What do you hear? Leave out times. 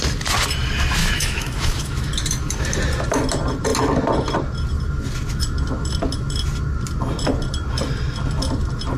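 Intermittent metallic clinks, clicks and rattles from plumbing work on a water heater, over a steady low hum.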